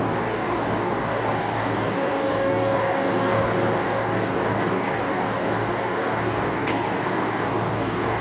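Small diesel ferry's engine running steadily under way, a constant low hum with mechanical noise, and a thin steady whine joining in through the middle.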